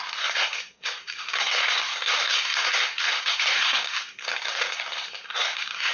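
Stiff, hardened crisped-rice cereal treat mixture crunching and crackling as hands squeeze and press it into shape, in several long stretches broken by short pauses.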